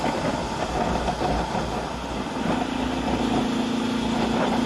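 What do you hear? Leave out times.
Honda CB500X's 471 cc parallel-twin engine through a Mivv Suono aftermarket exhaust, heard from the saddle while riding.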